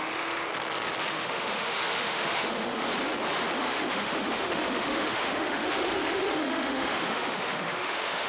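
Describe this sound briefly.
Steady rush of wind on the microphone of a moving motorcycle, with the bike's engine running underneath.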